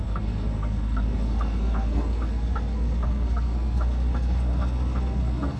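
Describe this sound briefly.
Scania S500 truck running at road speed, a steady low engine-and-road drone.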